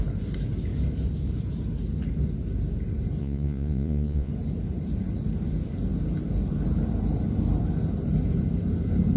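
Outdoor ambience at the water's edge: a steady low rumble, with a faint insect chirping about three times a second.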